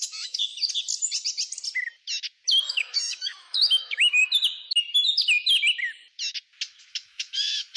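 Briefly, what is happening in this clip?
Eurasian blackcap singing without a break: runs of varied, quick warbling notes alternate with several stretches of very fast, evenly repeated notes.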